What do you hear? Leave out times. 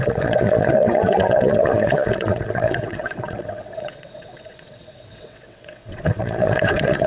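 Scuba diver breathing through a regulator, recorded underwater.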